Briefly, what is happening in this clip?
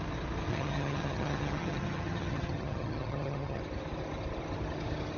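Diesel engine of a Renault Lander 460 truck idling steadily with an even hum.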